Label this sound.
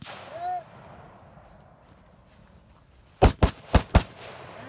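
gunfire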